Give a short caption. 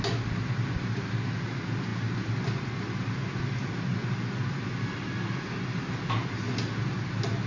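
Steady hum of a benchtop clean bench's blower fan, with a few light clicks of small tools on an opened hard drive.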